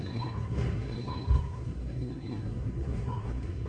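Shopping cart rolling along a store floor, a steady low rumble, with a few faint short high tones.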